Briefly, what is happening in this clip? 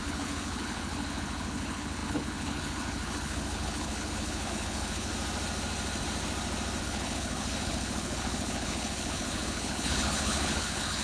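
Band sawmill running steadily, its motor humming with an even low pulse.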